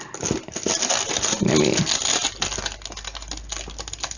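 Clear plastic packaging crinkling and crackling as it is handled, with irregular crackles that are busiest in the first half.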